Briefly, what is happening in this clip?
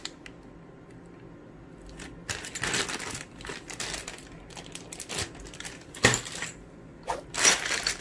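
Clear plastic zip-lock bags of small GoPro mounts and parts being handled and crinkled, in uneven bursts.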